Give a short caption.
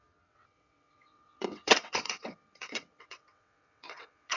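Aluminium pressure cooker on a gas burner giving a series of short, sharp bursts.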